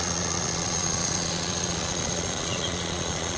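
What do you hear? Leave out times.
Heavy diesel earthmoving machinery working: an old crawler bulldozer pushing dirt with excavators running nearby, engines running steadily under load. A thin high whine stays constant over the engines, and a few sharp metal clanks stand out.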